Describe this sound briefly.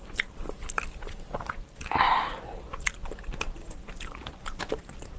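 Close-miked eating sounds: wet clicks and smacks of stewed cabbage kimchi being pulled apart by hand.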